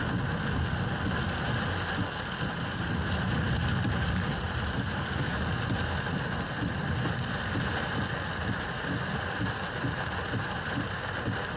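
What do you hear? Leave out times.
Torrential rain hitting the roof and windscreen of a moving car, heard from inside the cabin: a steady, dense rush of drops with the car's low running noise beneath.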